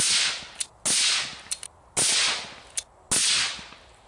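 Four rifle shots from an Accuracy International AT-X in 6.5 Creedmoor, about a second apart. Each is a sharp crack that dies away over most of a second.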